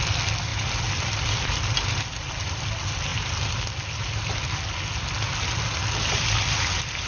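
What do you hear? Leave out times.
A frying pan of bitter melon in tomato sauce bubbling and sizzling steadily on the stove, over a steady low hum.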